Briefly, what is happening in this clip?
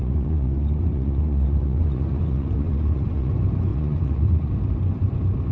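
Ford Cargo 712 light truck's diesel engine running at an even cruise on the highway, with road noise: a steady, deep drone that holds without a break.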